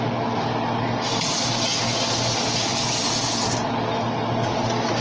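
Kitchen tap running for a few seconds as hands are rinsed under it, starting about a second in and shut off before the end; a few light clicks follow near the end.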